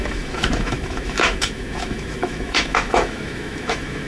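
Cardboard booster box lid being pried open and lifted by hand: a few sharp clicks and scrapes of cardboard, one about one and a half seconds in and a quick cluster of three near three seconds.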